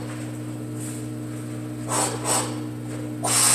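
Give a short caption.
A weightlifter breathing hard under a loaded barbell while setting up for a squat.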